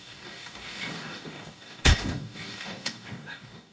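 A single gunshot about two seconds in: one sharp crack that tails off quickly.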